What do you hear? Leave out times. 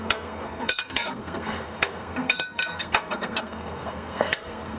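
Steel wrenches clinking against one another and against metal, with a bright ringing tone, in three short bursts of rapid clinks spaced well apart and a few single clicks.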